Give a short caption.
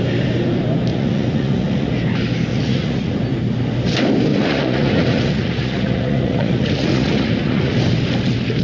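Water splashing in a swimming pool as a swimmer paddles on an inflatable float, over a steady low hum.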